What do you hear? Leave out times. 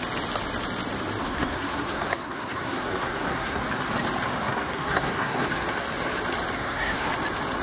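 HO scale model trains running along the track: the locomotives' motors and wheels make a steady running noise.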